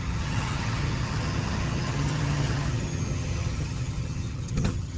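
Hino 500 FL 235 JW truck's six-cylinder diesel engine running on the move, heard from inside the cab. Its low drone drops about one and a half seconds in, and there is a sharp thump near the end.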